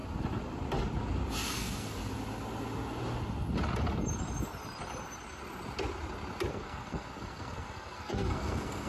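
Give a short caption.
Mack LEU garbage truck with a Heil Half/Pack front-loader body, its diesel engine rumbling steadily under repeated clanks and knocks.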